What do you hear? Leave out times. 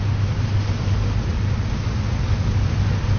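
Diesel-electric freight locomotives, a GE ET44AC leading a GE ES44AC and an EMD SD70M, running under power as they approach and pass. They give a loud, steady low drone that pulses slightly.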